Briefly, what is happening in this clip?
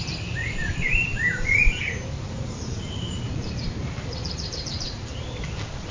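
Uneven low rumble of wind buffeting the microphone.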